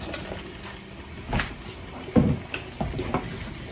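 A wooden spatula knocking and scraping in a wok as dinuguan, a thick pork blood stew, is stirred. There are a few separate knocks, the loudest a thump a little past halfway, then a quicker run of taps near the end.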